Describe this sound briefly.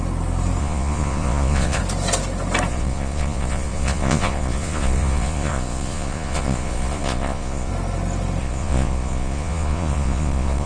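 A vehicle engine running steadily at a low idle, with scattered sharp clicks and rattles of gravel and plastic as a toy loader scrapes and tips small stones.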